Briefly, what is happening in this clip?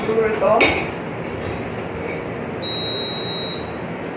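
Metal stirring utensil clinking and scraping against a small stainless steel saucepan while a cheese and flour sauce is stirred on an induction hob.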